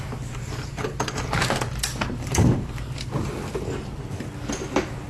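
Irregular clicks and knocks of a handheld phone being jostled as its holder walks, with one louder thump about two and a half seconds in.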